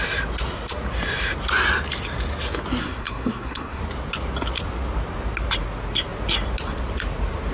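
Eating green tamarind from a coconut-shell bowl: scattered sharp clicks and taps of the fruit scraping the shell as it scoops chili salt, with crunching bites. A faint steady high-pitched whine sits underneath.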